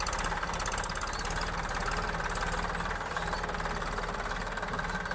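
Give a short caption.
Massey Ferguson 245 DI tractor's diesel engine running steadily under load while pulling a disc plough through the soil.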